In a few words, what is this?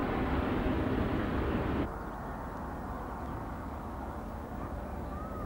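gas flare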